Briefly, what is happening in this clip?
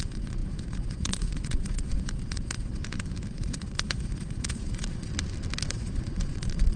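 Wood bonfire crackling, with dense, irregular pops and snaps over a low, steady rumble.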